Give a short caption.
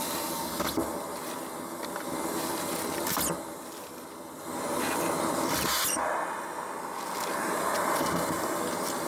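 Vacuum cleaner running steadily with a whine, its hose nozzle sucking up debris off the floor of a cardboard box.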